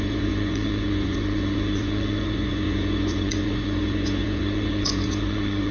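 Small tool clicking faintly against a smartphone's internals as the display's flex-cable connector is worked loose, a few scattered clicks with the clearest near the end, over a steady electrical hum.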